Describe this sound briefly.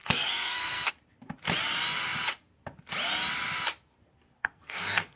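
Cordless drill-driver backing out the housing screws of an impact driver.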